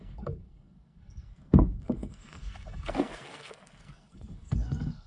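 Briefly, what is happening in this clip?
A hooked bass thrashing and splashing at the surface beside a kayak, in bursts.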